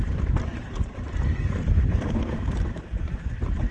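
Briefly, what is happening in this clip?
Mountain bike descending a rough trail at speed: tyres rumbling over dirt and rocks, the frame and drivetrain rattling, and wind buffeting the microphone.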